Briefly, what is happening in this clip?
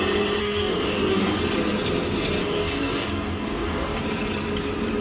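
Steady engine-like drone with a low hum, unchanging in level.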